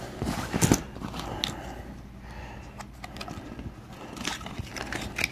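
Leather vest being handled and turned open: faint rustling of the leather with scattered short clicks, the loudest about half a second in and a few more near the end.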